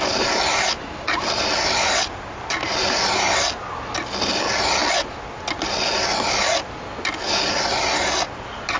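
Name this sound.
chainsaw file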